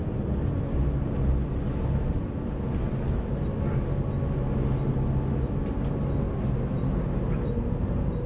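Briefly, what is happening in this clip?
Volvo B7TL double-decker bus's six-cylinder diesel and gearbox heard from the upper deck while under way, with the whining tone that earns it the nickname 'hoover'. The pitch climbs as the bus pulls away and works through the gears, and falls back as it eases off, several times over.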